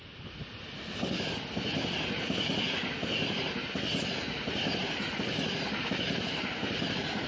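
ETR 485 Pendolino electric tilting train running through a station at speed without stopping: a steady rush and rumble of wheels on the rails that swells about half a second in and drops off suddenly near the end as the last car clears.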